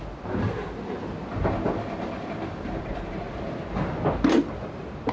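Steady rumble and rush of an IMOCA 60 racing yacht sailing at sea, heard in its cockpit. A sharp knock comes just before four and a half seconds in, and a few lighter clicks follow near the end.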